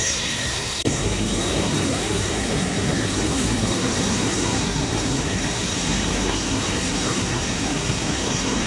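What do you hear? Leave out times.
Holztek CNC running-blade panel saw at work, a steady motor whine over machine noise.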